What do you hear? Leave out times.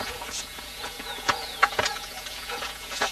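Scattered sharp knocks and scuffs at irregular intervals, from children's footsteps and a football being kicked on paving.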